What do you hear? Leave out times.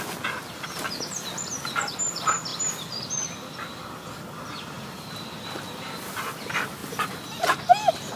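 A Siberian husky moving about its wire-fenced pen: scattered light clicks and knocks throughout.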